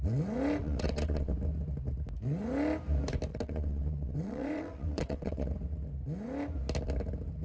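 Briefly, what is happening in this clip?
BMW M5 Competition's 4.4-litre twin-turbo V8 under hard acceleration. The pitch climbs and drops back over and over with each gear change, with sharp cracks from the exhaust.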